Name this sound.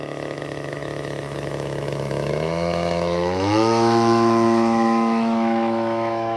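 model airplane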